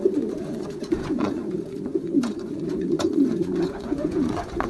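Racing pigeons cooing in their loft, many overlapping coos throughout, with a few light clicks among them.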